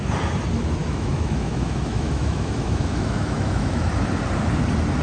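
Steady rushing noise with an uneven low rumble underneath.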